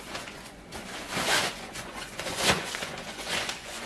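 Nylon carry bag rustling and swishing in a run of strokes as a folded two-seater moon chair is pulled out of it, with a single thump just past halfway.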